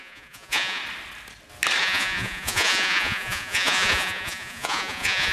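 Ground balls being fielded on artificial turf: a run of five sharp swishing hisses, each starting suddenly and fading over about a second, mixed with dull thumps of feet and ball.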